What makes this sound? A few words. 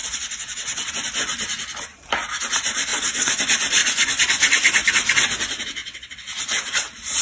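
crayon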